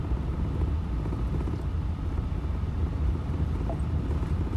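Steady low rumble of a vehicle driving on a gravel road, heard from inside the cabin: tyre and road noise with engine hum.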